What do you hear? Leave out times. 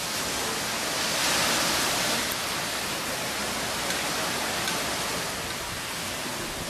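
Steady hiss of wind and ocean surf.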